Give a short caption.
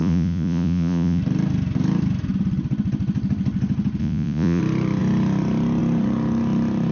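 Mini bike engines running.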